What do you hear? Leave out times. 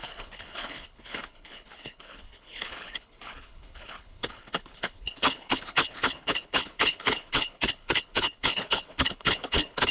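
Metal digging blades chopping and scraping into dry, stony earth.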